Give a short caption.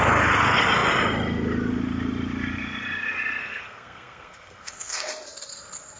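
A motor vehicle passing close by.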